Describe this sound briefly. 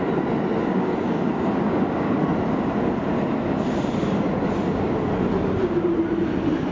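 R46 New York City subway train running along the track, a steady loud rumble of steel wheels on rail.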